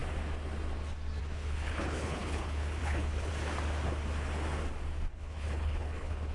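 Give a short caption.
Wind buffeting the microphone and water washing, over a low steady rumble and faint hum from the backhoe dredger's machinery across the water.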